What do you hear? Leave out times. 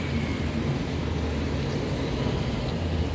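Steady low rumble of outdoor background noise, even in level throughout, with no distinct sound standing out.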